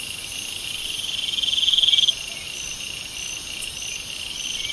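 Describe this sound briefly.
Night insects, crickets or bush crickets, chirping in repeated swelling trills.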